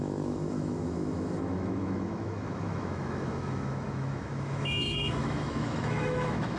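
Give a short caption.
Busy road traffic with truck, bus and car engines running and pitch rising and falling as vehicles pass.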